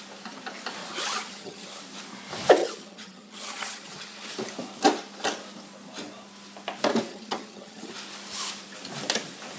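Fabric being handled and slid into place at a sewing machine: irregular short rustling swishes of cloth with a few small clicks, and a faint steady hum underneath. The machine is not stitching.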